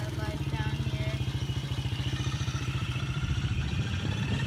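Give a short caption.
A 110cc quad's engine running.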